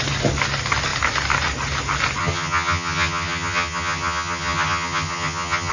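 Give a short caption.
Aerosol spray paint can hissing as paint is sprayed on a wall.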